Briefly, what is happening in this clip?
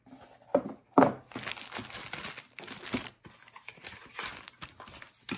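Cardboard packaging and plastic bags being handled during an unboxing: irregular rustling and crinkling with light knocks and scrapes of cardboard.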